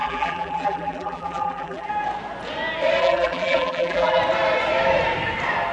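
Long, drawn-out shouted calls from coaches and spectators urging on judoka during a standing grip fight, with light thumps of bare feet on the tatami.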